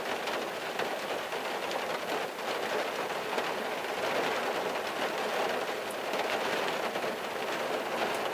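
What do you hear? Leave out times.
Rain falling steadily on the roof and windshield of a 1974 Valiant, heard from inside the cabin: an even hiss with countless small drop hits ticking on the glass and metal.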